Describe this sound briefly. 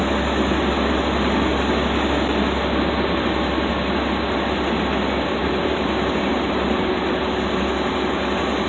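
Steady road and engine noise inside a vehicle's cabin at highway speed, with the windows up.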